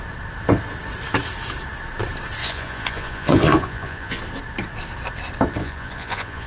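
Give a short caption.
Hands handling dot-painted eggs in a cardboard box with a fibre nest and a paper slip: scattered scraping and rustling.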